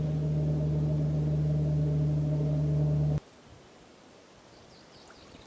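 A loud, steady low droning tone with several overtones, held without change and cutting off suddenly about three seconds in. After it there is only faint outdoor background with a few faint high chirps.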